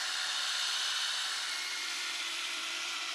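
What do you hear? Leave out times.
Ryobi drill running at low speed, spinning a foam polishing ball against a plastic headlight lens. A steady motor whine whose pitch wavers slightly, with a rushing hiss over it.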